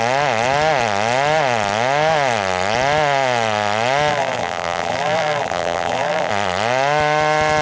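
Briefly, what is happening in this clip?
Two-stroke chainsaw ripping lengthwise through a squared Bornean ironwood (ulin) log, running at high revs under load.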